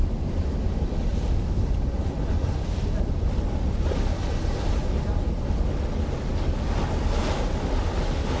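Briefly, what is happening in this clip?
Wind buffeting the microphone and water washing past the hull of a Star Ferry under way, over a steady low rumble.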